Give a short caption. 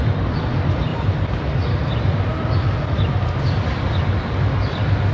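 Steady low rumble of wind buffeting an action camera's microphone while walking outdoors.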